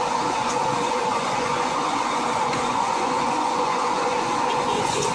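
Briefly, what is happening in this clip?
Steady car engine and cabin noise heard from inside the car, with a constant hum running under it.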